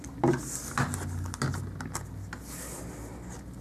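Paper rustling and a few light clicks and taps as a folded paper doily is handled and a plastic tape runner is picked up and moved on the craft mat; the clicks come in the first two seconds, then only soft rustling.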